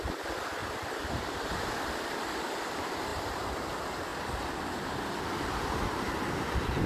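Small waves breaking and washing on a sandy beach, a steady surf wash, with wind buffeting the microphone in low gusts that grow stronger near the end.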